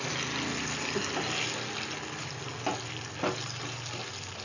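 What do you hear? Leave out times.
Peanuts, chana dal, urad dal and dried red chillies sizzling steadily in hot oil in a small steel pan while a spoon stirs them, frying a tempering for tamarind rice.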